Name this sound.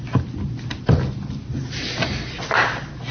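clutch assembly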